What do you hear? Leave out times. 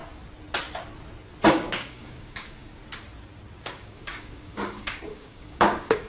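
Ping-pong ball tapping against a paddle and a hard tabletop: a string of sharp, light clicks at irregular intervals, several in quick pairs.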